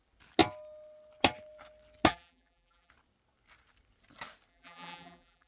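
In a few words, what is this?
shovel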